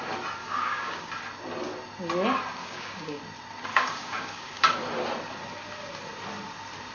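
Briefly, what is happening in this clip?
Malpura batter sizzling as it fries on a hot iron tawa, its edges browning.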